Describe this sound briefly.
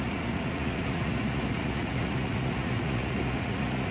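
Cabin noise of a Valentin Taifun 17E motorglider in flight: the steady drone of its piston engine and propeller, with a thin high whistle that wavers slightly in pitch.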